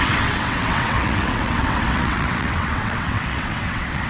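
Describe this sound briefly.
Steady outdoor hiss of distant traffic.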